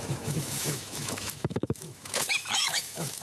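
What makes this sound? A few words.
wild hog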